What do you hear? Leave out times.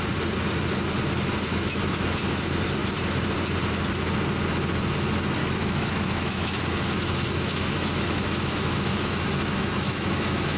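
Truck's diesel engine running steadily at cruising speed with road and wind noise, heard from inside the cab.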